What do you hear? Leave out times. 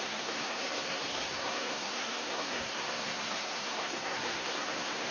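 Jet engine noise: a steady, even rush with a thin high whine running above it.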